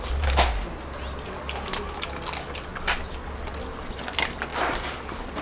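A man biting and chewing roast lamb off the bone: irregular wet smacks and clicks of mouth and teeth tearing at the meat.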